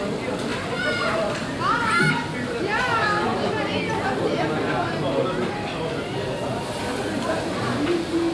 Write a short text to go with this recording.
Inside the shopping mall Limbecker Platz. The sound of people and cooking in the fast food department first floor. Im Einkaufszentrum Limbecker Platz. Der Klang von Menschen und diversen Fast Food Küchen in der Essensabteilung auf der ersten Etage. Projekt - Stadtklang//: Hörorte - topographic field recordings and social ambiences